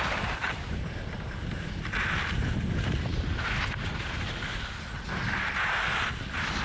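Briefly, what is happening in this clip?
Wind rumbling on the microphone during a fast downhill ski run.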